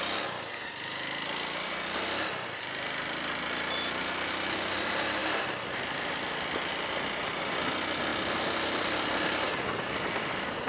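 Motorcycle engine running while riding, with steady wind noise over the microphone.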